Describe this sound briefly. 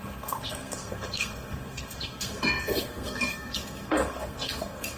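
Spoons and chopsticks clicking and tapping against ceramic bowls and a pan while eating.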